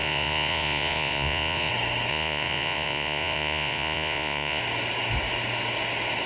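Steady hiss of a lit butane soldering iron as it heats the solenoid pack terminals and melts solder, with a low steady hum underneath. Two faint low knocks come about a second in and again past the middle.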